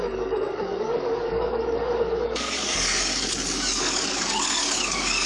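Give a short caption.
Electric motor and gear whine of a 1/10 scale RC crawler truck, steady in pitch.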